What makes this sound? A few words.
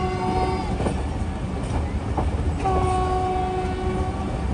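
train horn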